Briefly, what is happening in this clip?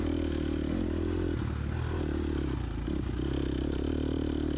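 KTM 250 XC-F off-road motorcycle's single-cylinder four-stroke engine being ridden hard.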